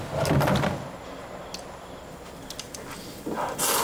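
A person slurping noodles from a bowl: a loud, noisy slurp about half a second in and another near the end.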